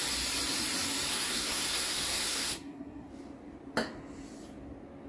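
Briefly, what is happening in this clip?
Aerosol can of brake cleaner spraying in a steady hiss onto brake-pad retaining pins.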